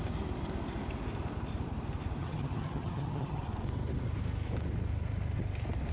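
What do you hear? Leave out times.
Motorcycle ridden on the road.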